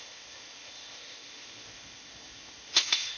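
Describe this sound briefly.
Target shooting with a low-powered caseless .22 rifle at metal plinking targets.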